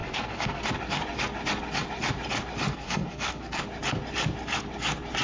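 Chef's knife chopping carrot into thin matchsticks on a wooden cutting board, each cut a sharp tap of the blade on the board in a quick, steady rhythm of about four to five cuts a second.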